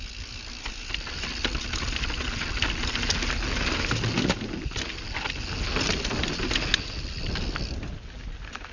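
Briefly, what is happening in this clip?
Santa Cruz Nomad carbon mountain bike riding fast down a dirt singletrack: a constant low wind rumble on the microphone over tyre noise, with frequent rattles and clicks from the bike over bumps.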